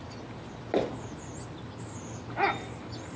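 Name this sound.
baseball glove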